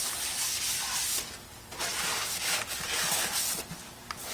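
Paper shop towel rubbing against the walls of a freshly honed cast-iron engine cylinder bore as it is wiped out: two long strokes of about a second and a half each, then a shorter one near the end.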